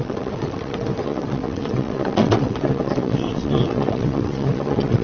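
Storm wind rumbling on the microphone with rain, under a violent tornado's thunderstorm. A faint steady hum runs underneath, and there is a short crackle about halfway through.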